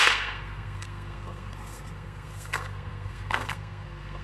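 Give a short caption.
A hammer strikes a drop of MEKP (methyl ethyl ketone peroxide) on concrete and sets it off.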